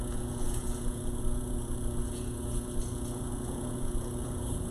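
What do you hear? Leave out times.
Steady electrical mains hum with faint room noise.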